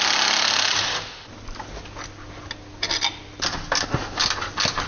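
A loud burst of hiss lasting about a second, then a socket ratchet clicking in quick, uneven runs as a bolt on the transfer case mount bracket is undone.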